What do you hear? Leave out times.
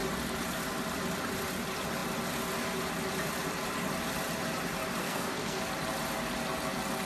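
Wet drum magnetic separators running: a steady machine hum with several constant motor tones, over the rush of water and slurry flowing through the machines.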